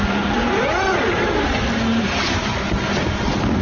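Hyundai 18BT-9 battery-electric forklift driving across a snowy yard: a steady low electric hum over a low rumble that fades a little past two seconds in. A single sharp click comes just before three seconds.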